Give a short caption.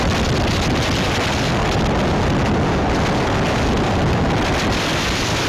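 Loud rushing wind buffeting the microphone at a moving train's window, drowning out the train's running noise.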